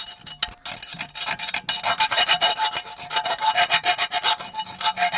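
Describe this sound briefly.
Hand file scraping back and forth inside the metal bushing bore of a Jeep upper control arm mount, knocking down the burrs left from cutting out the old bushing so the new one goes in flat. The strokes are quick and repeated.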